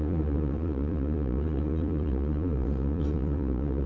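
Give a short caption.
Steady drone of an Airbus A320-200's engines and rushing air, heard inside the passenger cabin.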